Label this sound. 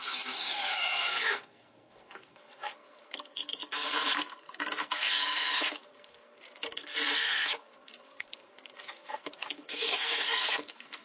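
cordless drill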